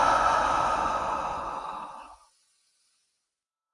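A woman's long, audible sigh out through the mouth, a deliberate relaxation breath, fading away a little over two seconds in; then complete silence.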